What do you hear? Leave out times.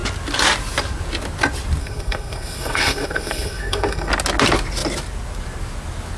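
Hands handling a Land Rover Freelander's rear door and its plastic trim panel: scattered light clicks and knocks.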